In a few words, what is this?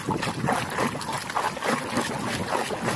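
water splashing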